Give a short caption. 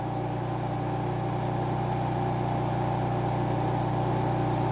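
Engine-driven welding machine running steadily at constant speed.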